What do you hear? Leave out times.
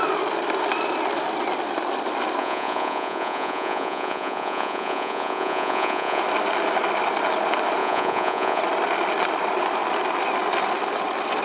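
Steady whirring and rolling noise from an electric skateboard's motor and the small plastic wheels of two towed Plasma Cars on the hard court surface, with a few faint short squeaks.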